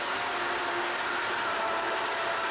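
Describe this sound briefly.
Electric jet-surfboard jet drive running in a water test tank: a steady loud rush of churning water from the jet outlet, with the brushless motor's whine over it, stepping up and down in pitch now and then.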